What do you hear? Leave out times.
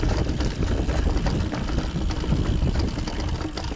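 Mountain bike rolling down a rough dirt trail, its tyres and frame rattling and clattering over rocks and roots, with wind rushing over the microphone.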